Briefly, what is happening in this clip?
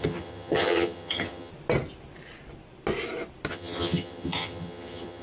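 A metal spoon and fork tossing a tofu salad in a glass dish: irregular soft scrapes and stirring.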